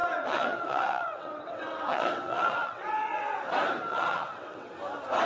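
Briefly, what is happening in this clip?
A large group of men chanting dhikr together in a loud, rhythmic, repeated pulse, carried over a public-address system.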